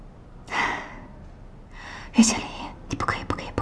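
A person whispering in breathy bursts, with a brief voiced sound about halfway through and a run of quick soft clicks near the end.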